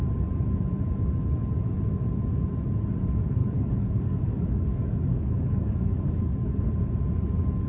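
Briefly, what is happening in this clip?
Jet airliner cabin noise: a steady low rumble of engines and airflow heard from inside the passenger cabin, with a faint steady high tone above it.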